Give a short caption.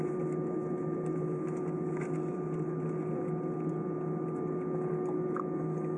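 Airbus A319 jet engines idling, heard inside the cabin over the wing: a steady hum with several steady tones.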